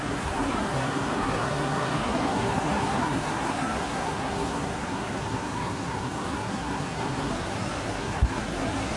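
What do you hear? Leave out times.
Steady road traffic on a multi-lane street.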